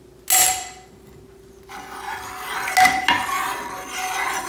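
A spoon stirring chopped potatoes into thick cream of chicken soup in a crock-pot insert, scraping along the pot with two sharp knocks against it about three seconds in. A single sharp clack comes about half a second in.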